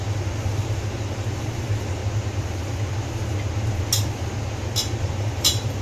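Steady low mechanical hum, like a fan or motor running, with a few brief light clicks in the second half.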